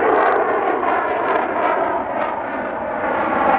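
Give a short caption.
The single afterburning turbofan of an F-35A Lightning II fighter, making a low pass.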